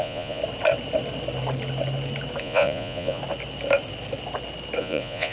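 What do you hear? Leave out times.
A person swallowing ice water from a cup in long drinks.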